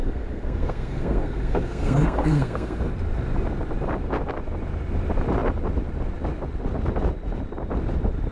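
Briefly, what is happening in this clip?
Wind buffeting the microphone of a Honda NC750X motorcycle under way, with the bike's parallel-twin engine running beneath it.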